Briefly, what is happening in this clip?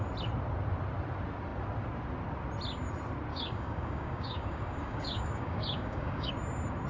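Cedar waxwings calling.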